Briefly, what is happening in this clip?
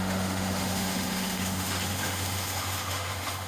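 John Deere 9620T tracked tractor's 500 hp engine running under load as it pulls a 30 ft McFarlane reel disk past, a steady deep drone that slowly fades as the tractor moves away.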